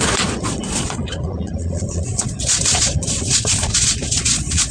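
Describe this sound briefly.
Cardboard strips and plastic bottles being handled, slid and set down on a plastic lap desk.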